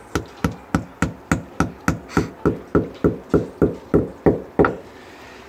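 Claw hammer tapping a plastic wall anchor into a drilled hole in a brick wall: a steady run of about eighteen taps, three or four a second, stopping about five seconds in.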